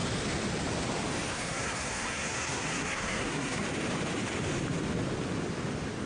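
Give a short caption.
Gentle surf on a sandy beach: small waves breaking and washing up the sand.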